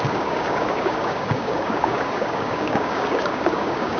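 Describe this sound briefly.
River water flowing past rocks and shelf ice: a steady rush of water with many small splashes and gurgles scattered through it.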